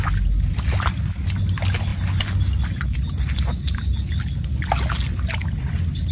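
Bare feet splashing and squelching through shallow muddy water and wet grass, then water sloshing as hands grab a bamboo tube trap lying in it; many short splashes over a steady low rumble.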